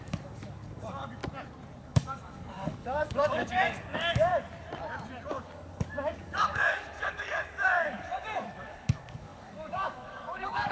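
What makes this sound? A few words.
football match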